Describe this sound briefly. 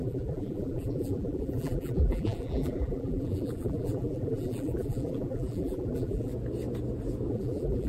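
Soft scratchy rubbing of a stick deodorant being applied under the arm, faint against a steady low hum from a spinning ceiling fan, with a couple of soft knocks.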